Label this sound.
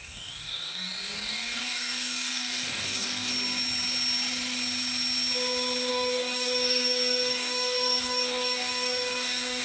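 CNC router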